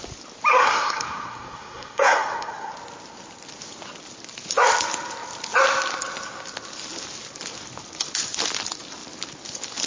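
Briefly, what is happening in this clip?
Hunting dog barking at a moose it has found.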